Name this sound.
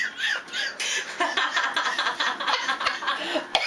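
laughter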